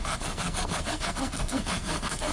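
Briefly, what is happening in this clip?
Hand saw cutting through a thin wooden pole in quick, even back-and-forth strokes.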